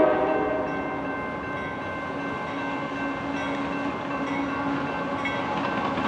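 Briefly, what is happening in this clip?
A passenger train passing close by at speed.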